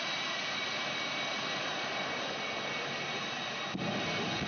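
Twin Westinghouse J34 turbojet engines of a jet truck running loud and steady, with a high turbine whine over a rushing roar. About four seconds in, a deeper, heavier rumble takes over as the afterburners are lit.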